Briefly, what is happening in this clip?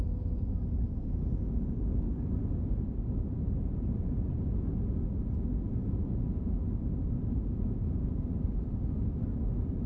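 Cabin noise of an Airbus A320-family jet airliner taxiing: the engines at low power make a steady low rumble, with a faint steady whine over it.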